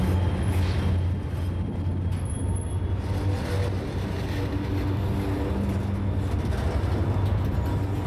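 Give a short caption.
Freight train of autorack cars rolling past close by: a steady rumble of steel wheels on rail with some clatter.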